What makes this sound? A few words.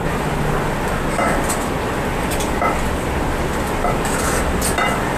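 ladle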